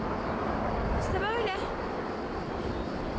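Wind buffeting the microphone over a low, steady rush of sea waves. A short rising-and-falling voice comes in about one and a half seconds in.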